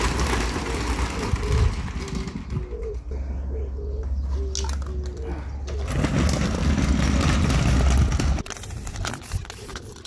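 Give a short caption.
Aerosol can of spray lacquer hissing as it coats a wire metal shelf. It sprays in a series of bursts, with short breaks between them.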